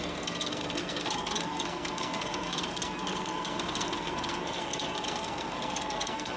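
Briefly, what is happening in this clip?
Film projector running.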